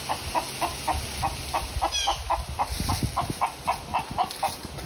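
Backyard hens clucking in a steady series of short calls, about three to four a second.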